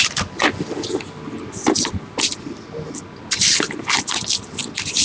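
Trading cards being handled in clear plastic sleeves and top loaders: irregular crinkling and rustling with sharp plastic clicks, loudest about two seconds in and again near the end.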